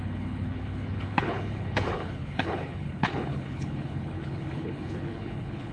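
Four sharp knocks, about two-thirds of a second apart, in the first half, over a steady low hum.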